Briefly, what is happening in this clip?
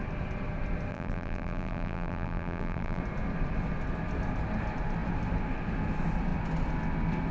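A JR 211 series electric train with external-fan traction motors, heard running: a steady rumble of wheels on rail under a low motor hum.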